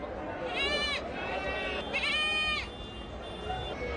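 Two high-pitched bleats from young Totapuri goats, each about half a second long and rising then falling in pitch. The first comes about a second in and the second just after two seconds, over a background of crowd voices.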